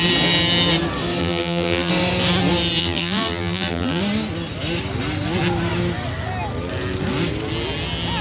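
Small 50/65cc motocross bikes racing, their engines revving up and down, loudest as one passes close in the first second. Voices of spectators are talking and calling out over the engines.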